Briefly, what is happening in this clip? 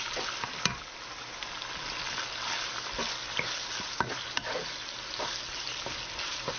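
Food sizzling in hot oil in a pan while a spatula stirs and scrapes it, with many short clicks and knocks of metal on the pan.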